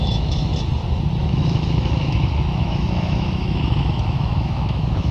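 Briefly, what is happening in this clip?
Off-road motorcycle engine idling steadily, a low, even rumble.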